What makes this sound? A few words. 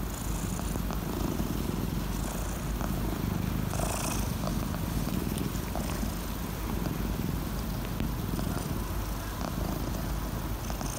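kitten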